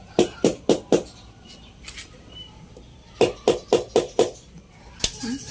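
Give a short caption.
Metal tapping and clinking on the valve gear of a Suzuki K6A cylinder head as a steel tool and small parts are worked.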